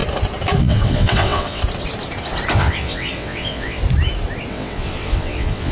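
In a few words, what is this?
ladle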